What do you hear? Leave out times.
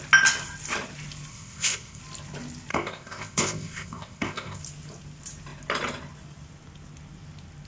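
A plastic ladle scraping and knocking against a non-stick kadai as an onion-tomato masala with curd is stirred, over a light sizzle.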